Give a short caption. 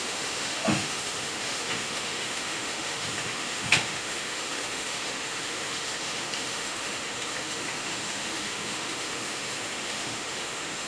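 Spiced tomato and green-chilli broth boiling and sizzling steadily in a pot on a gas burner as its water cooks down, with a few brief light knocks.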